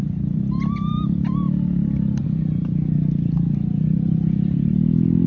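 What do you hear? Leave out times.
A motor engine running steadily.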